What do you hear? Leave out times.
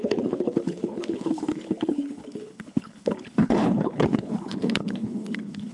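Muffled underwater noise picked up by a phone's microphone under the sea.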